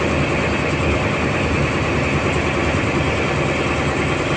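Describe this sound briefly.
Boat engine running steadily, a continuous low hum.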